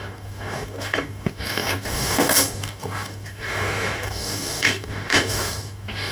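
Light wooden knocks and rubbing as small box frame pieces and panels are picked up, slid and set down on a wooden workbench, with a handful of sharp taps spread through.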